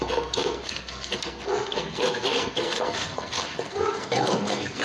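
Two large dogs eating from plastic bowls, a dish of boiled chicken necks and heads in broth: irregular, rapid chewing and slurping.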